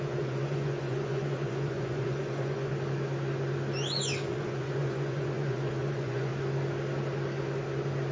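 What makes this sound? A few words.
parrot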